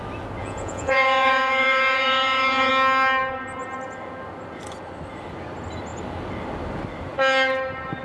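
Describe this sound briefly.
Approaching diesel freight locomotive sounding its multi-tone air horn.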